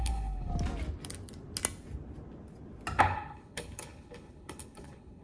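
Kitchen prep: scattered knocks and clicks of food and utensils handled on a wooden cutting board and countertop, the loudest a little past three seconds in.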